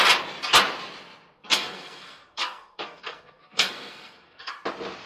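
White-Westinghouse clothes dryer door being swung open and shut repeatedly, about eight sharp knocks and latch clacks, each trailing off briefly: the door and its latch being tested.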